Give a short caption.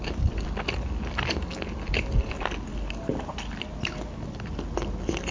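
A person chewing a mouthful of sushi roll with the mouth closed: a string of small, irregular wet clicks and smacks from the mouth.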